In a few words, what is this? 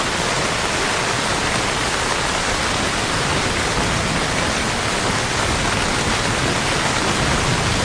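rain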